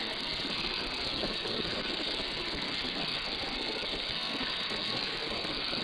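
Boeing-Stearman N2S-3 biplane's radial engine and propeller running steadily in cruising flight, mixed with heavy wind rush over the microphone mounted outside the open cockpit.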